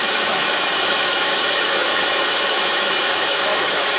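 Four-spindle CNC router spindle cutting a groove through a wood panel: a steady, loud hiss of cutting with a thin high whine running through it.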